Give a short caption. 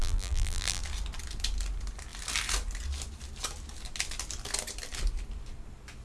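Foil wrapper of a Topps WWE Undisputed trading-card pack being crinkled and torn open by hand.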